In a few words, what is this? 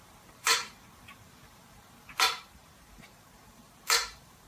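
metronome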